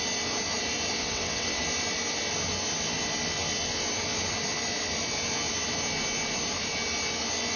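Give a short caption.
VAX 4000-100A minicomputer running: a steady whir of its cooling fans and spinning DSSI disks, holding several fixed tones.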